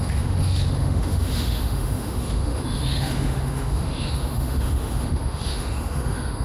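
Insects droning steadily at a high pitch, with soft footsteps about once a second and a low rumble underneath.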